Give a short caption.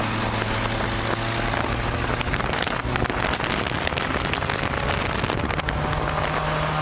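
Engine of a modified ZAZ Zaporozhets with a swapped-in powerful engine, running and driving along the road, heard from a car alongside.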